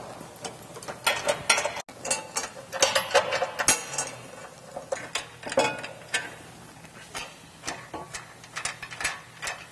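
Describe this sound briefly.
Hand ratchet with an 18 mm socket clicking as crossmember bolts are backed out from under a Jeep Gladiator.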